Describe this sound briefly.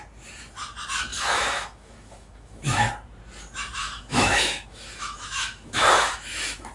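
A man breathing hard during leg-raise ab exercises.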